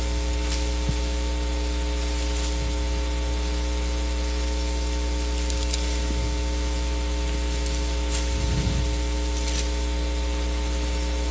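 Steady electrical mains hum, with a few faint clicks and a soft bump.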